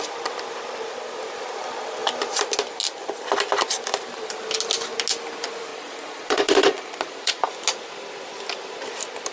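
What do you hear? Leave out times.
Clicks and knocks of hand tools and the plastic stock parts of an airsoft KRISS Vector gun being handled during disassembly. The sounds are scattered through most of the stretch.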